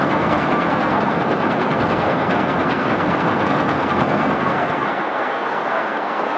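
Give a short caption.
Loud, steady din of a waste-sorting plant's conveyor belts and sorting machinery running, with a continuous rattle.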